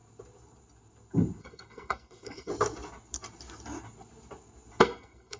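Hands working wires and piggyback spade connectors onto the main switch inside a Rancilio Silvia espresso machine: scattered rustling and small clicks, a soft knock about a second in, and one sharp click about four and a half seconds in.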